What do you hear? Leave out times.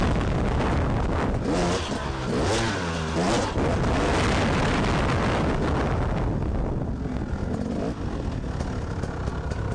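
Enduro motorcycle engine, heard up close from the rider's helmet camera, revving hard with the pitch rising and falling under the throttle.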